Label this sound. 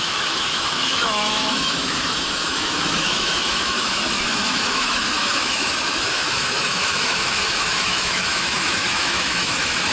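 flowing water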